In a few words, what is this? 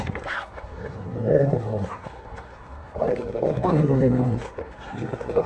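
dog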